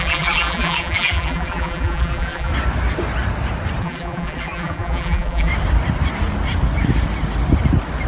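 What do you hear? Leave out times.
A flock of birds calling as it flies over open water.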